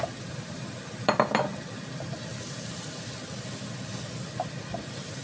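Wooden spatula stirring cubed tempe into a frying pan of sizzling spice paste and vegetables, over a steady sizzle. A quick cluster of loud knocks about a second in, with a few lighter clicks later.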